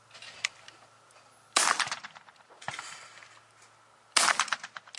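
A Franchi Instinct LX 28-gauge over-and-under shotgun firing at skeet: two sharp shots about two and a half seconds apart, with a softer bang between them.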